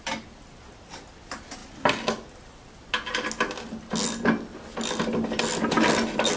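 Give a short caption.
Ratchet wrench clicking in several quick runs as lock nuts on a sawmill track-wheel bracket are tightened, with metal parts knocking in between.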